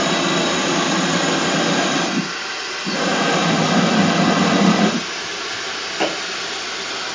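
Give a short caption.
GWR Modified Hall 4-6-0 steam locomotive standing with steam up, hissing steadily. The hiss changes abruptly in strength and pitch several times.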